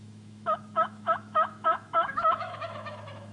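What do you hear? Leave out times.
Wild turkey calling.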